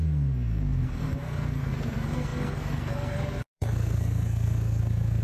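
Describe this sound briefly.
Mazda CX-5 engine through an aftermarket muffler exhaust, idling steadily.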